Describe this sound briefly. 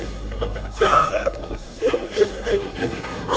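Several young men laughing and chuckling together in a run of short bursts.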